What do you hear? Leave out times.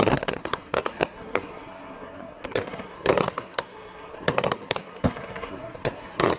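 Fireworks display going off: a dense run of rapid bangs and crackles.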